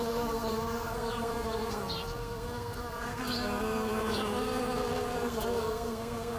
Kirchmöser Ost - bees collecting from Rucola / rocket blossoms
Garden, Kirchmöser, rocket (Rucola) all over the ground, bees are collecting nectar from the blossoms
(Sony PCM D50)
Brandenburg, Deutschland, 21 August 2022, 08:55